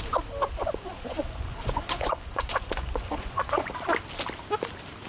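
A flock of asil gamefowl chickens clucking in short, scattered calls while foraging, with sharp clicks and rustles of pecking and scratching in dry leaves.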